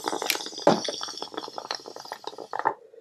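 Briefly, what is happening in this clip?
Water bubbling rapidly in a glass bong as smoke is drawn through it, with the steady hiss of a butane torch lighter held to the bowl.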